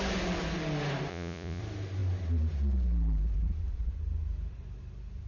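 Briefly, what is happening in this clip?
Mazda CX-7's turbocharged 2.3 DISI MZR four-cylinder engine revving up and dropping back several times, with turbo hiss and the whoosh of an aftermarket Forge blow-off valve as the throttle lifts.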